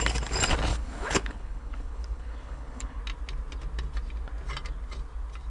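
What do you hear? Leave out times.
Handling noise while an auto-steering wheel kit is fitted to a tractor steering wheel: a plastic parts bag rustles and small parts scrape and click.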